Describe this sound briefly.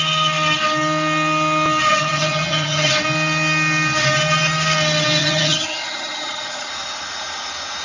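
X-Carve CNC router cutting a roughing pass in mahogany.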